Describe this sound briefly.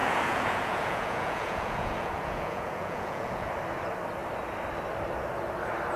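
Airbus A320 jet airliner landing, heard from a distance: a steady rush of its IAE V2500 turbofan engines as it comes in, touches down and rolls out along the runway.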